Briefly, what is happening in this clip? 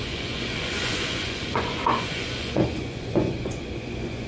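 Sugar water heating in a nonstick frying pan on a gas stove, a steady faint hiss as it comes toward the boil.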